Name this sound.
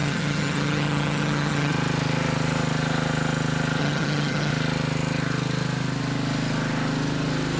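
generator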